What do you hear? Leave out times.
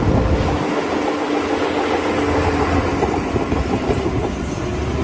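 Shantui crawler bulldozer's diesel engine running under load, with the metallic clatter of its tracks.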